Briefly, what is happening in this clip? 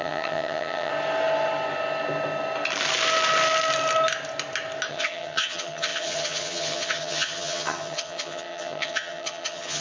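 Filamaker twin-shaft shredder running with a steady motor and gearbox whine, its cutter discs tearing through toilet paper rolls.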